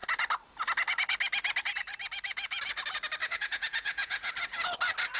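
Laughing kookaburra calling back, a long, loud run of rapid repeated chattering notes answering a lyrebird's imitation of its call. The imitation is a short burst of the same rapid notes, heard first and breaking off just before half a second in.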